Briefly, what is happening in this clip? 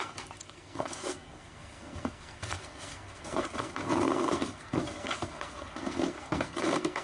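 Hands handling a cardboard box and the USB cables plugged into a salvaged hub inside it: scattered clicks and knocks with a few longer scraping rustles.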